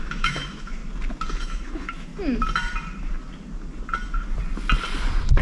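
Footsteps along a forest hiking trail at a steady walking pace. A short falling squeal comes about halfway through, and a louder knock comes near the end.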